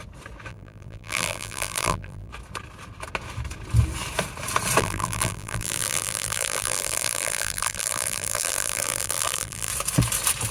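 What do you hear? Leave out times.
Cellophane packet of oyster crackers being crinkled and torn open.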